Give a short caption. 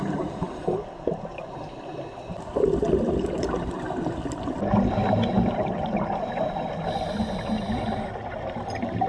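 Underwater sound through a GoPro's housing.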